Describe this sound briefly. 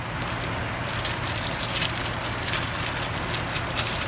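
Steady roar of an airliner cabin in flight, with a strong low hum underneath, while plastic food packaging crinkles and crackles in short bursts as it is handled.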